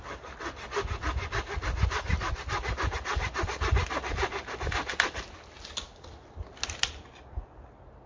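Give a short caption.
Small hand saw cutting through a dead fallen branch in quick, even back-and-forth strokes.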